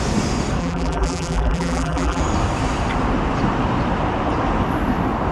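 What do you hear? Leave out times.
Steady rumble of a passing train mixed with city street traffic.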